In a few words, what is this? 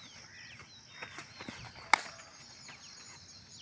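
hand clap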